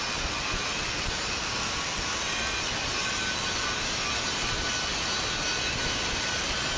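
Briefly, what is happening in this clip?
Hilti angle grinder with its disc grinding a steel form panel: a steady loud grinding hiss with a faint whine.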